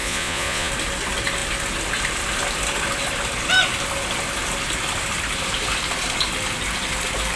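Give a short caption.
Water from a small artificial rock waterfall pouring steadily into a pond.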